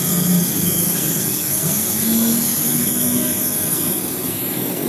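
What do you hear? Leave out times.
Steady mechanical drone of a running motor, with a continuous hiss over a low hum.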